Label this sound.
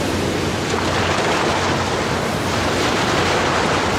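waves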